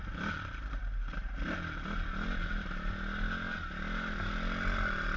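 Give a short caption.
Pit bike's single-cylinder engine running under riding, revving up and down again and again as it is ridden over rough ground.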